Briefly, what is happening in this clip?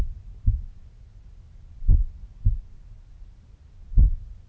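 Slow human heartbeat heard through a stethoscope on the chest.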